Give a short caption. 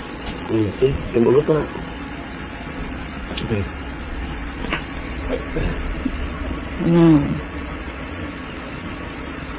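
A steady, high-pitched chorus of chirping insects. A few short pitched calls cut in.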